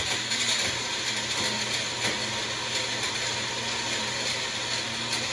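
Small electric kitchen appliance motor running steadily with an even whir, as when blending or beating an ingredient.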